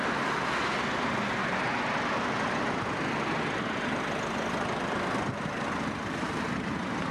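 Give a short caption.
Steady outdoor road-traffic noise with wind on the microphone.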